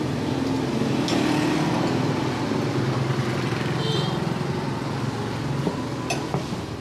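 A small engine running steadily, fading toward the end, with a few sharp knocks of a cleaver on a wooden chopping board, two of them close together near the end.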